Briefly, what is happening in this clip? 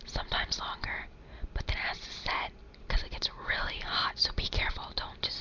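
Whispered speech: a woman talking continuously in a whisper, with short pauses between phrases.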